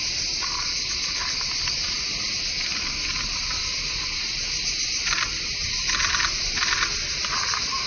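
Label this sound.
cicadas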